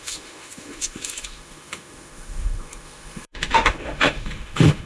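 Aluminium foil crinkling as it is folded and sealed over a whole seasoned fish, heard as a quick run of sharp crackles in the second half, after a few faint light ticks.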